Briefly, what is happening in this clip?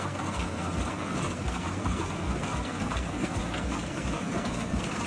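Yanmar rice combine harvester running steadily as it cuts through a wet paddy: a constant diesel engine and machinery noise.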